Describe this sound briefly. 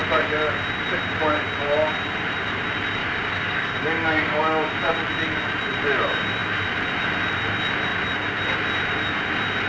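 Avrocar turbo rotor on its ground test rig, driven by air ducted from an Orenda turbojet, running with a loud, steady jet rush and whine.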